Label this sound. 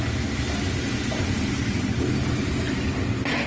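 cooking pot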